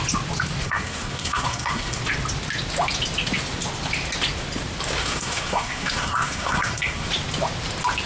Recording from deep within a large shelter cave in Don Robinson State Park. St. Louis entrepreneur Don Robinson, creator of Jyro Cola and Off stain remover, bequeathed his land in what was once remote Jeffco to the Missouri state park system. His bachelor hillbilly hideaway contained a cement pond where he would entertain weekend guests surrounded by stone arches rescued from the former Gaslight Square entertainment district of St. Louis. In an underground bunker with views into the swimming pool, he produced his soft drink and stain remover. The bunker, pool and arches have been replaced by a scenic overlook. His 100 year old stone house still stands, though I suspect it will likely succumb to becoming a rental facility, hosting weddings, with the beautiful LaBarque Hills serving as the photogenic background to the festivities. A nausea-inducing roller coaster of a ride will get you and your passengers to the park in Byrnesville.
Missouri, United States, 15 May, ~15:00